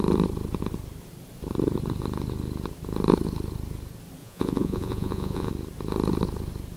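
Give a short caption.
Domestic cat purring steadily.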